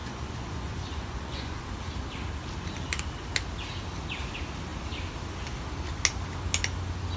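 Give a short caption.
A cat eating from a dish, with a few sharp clicks of its chewing and teeth on the dish, a couple of them close together. Small birds chirp faintly over a low, steady background rumble.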